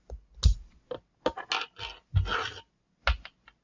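A disposable vape pen being handled and worked open by hand: a series of short clicks and knocks with a couple of longer scrapes of its casing.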